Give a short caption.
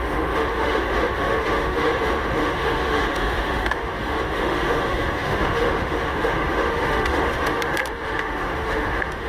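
Wind rushing over a handlebar-mounted action camera on a road bike at about 35–38 km/h, steady and loud, with road and tyre noise beneath.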